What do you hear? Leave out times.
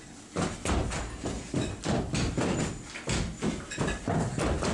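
Running and stamping footsteps on a stage floor: a quick, uneven run of heavy thuds.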